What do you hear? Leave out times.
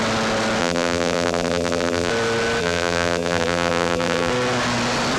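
Onboard sound of an MZ 250 two-stroke single-cylinder race bike under hard throttle.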